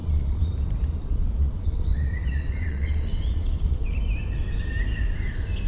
Niedertiefenbach, Beselich, Deutschland - forest ambience
early spring, cold and wet, evening forest ambience, woodpeckers, unavoidable aircraft. airtraffic has increased a lot in this area because of the near-by Frankfurt International airport about 80km away, planes are present all day and night. a pity and very unpleasant.
(Sony PCM D50, Primo EM172)
28 March 2016, 17:45